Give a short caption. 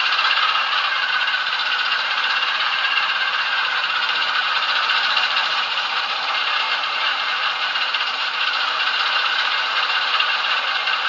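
Loksound V4 sound decoder in a Hornby Class 08 model shunter playing the Class 08 diesel engine idling through the model's small speaker: a steady rattling clatter, thin and without deep bass.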